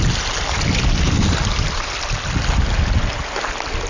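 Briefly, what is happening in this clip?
Small mountain creek trickling over rocks, with gusts of wind rumbling on the microphone.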